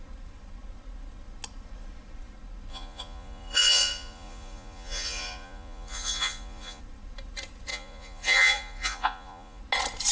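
Sharp clinks of metal on a glass mason jar: one loud knock of a steel ladle against the jar about three and a half seconds in, then a few lighter clinks. Near the end, a quick run of clinks as a metal canning lid and screw band are set on the jar and twisted down.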